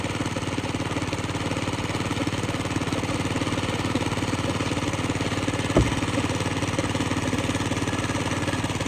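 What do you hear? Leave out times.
Small gasoline engine driving a homemade air compressor, running steadily to feed breathing air through a hose to a diver underwater.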